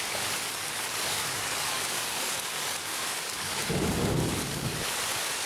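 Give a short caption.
Heavy monsoon rain pouring steadily.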